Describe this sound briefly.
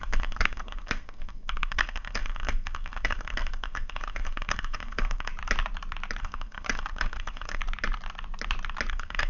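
Steady fast typing on a modded Keychron V4 60% mechanical keyboard: lubed Keychron K Pro Red linear switches in a steel plate, with PBT keycaps, lubed TX stabilizers, and tape mod, polyfill and switch pads damping the case. It produces a dense run of key clicks with a few brief pauses.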